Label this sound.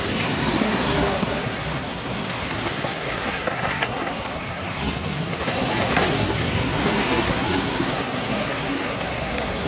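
sea waves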